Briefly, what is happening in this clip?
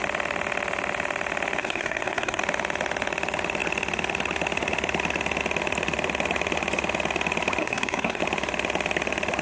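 Small brushed DC motor driving a homemade crank-and-diaphragm air pump, running steadily with a whir and a fast mechanical chatter from the pump's strokes.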